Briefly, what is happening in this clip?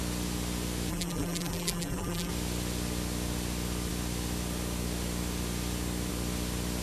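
Steady static hiss with a low steady hum underneath, from a blank stretch of videotape playing back after the recording has ended.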